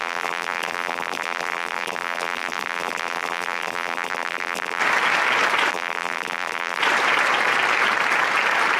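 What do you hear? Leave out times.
Audience applauding: a steady, dense run of many hands clapping.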